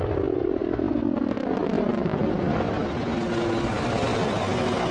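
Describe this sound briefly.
HAL Dhruv helicopters flying past.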